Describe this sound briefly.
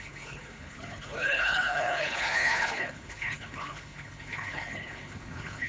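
Steady low drone of a moving bus heard inside its cabin, with passengers' voices over it.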